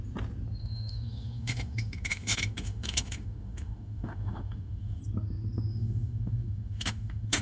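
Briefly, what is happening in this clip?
Scattered small metallic clicks and clinks from a steel HVAC blend door actuator mounting bracket and its small screws being handled, over a low steady rumble.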